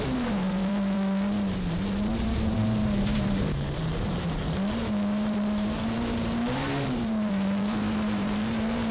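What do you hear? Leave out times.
Rallycross car's engine running hard at high revs, heard from inside the cabin.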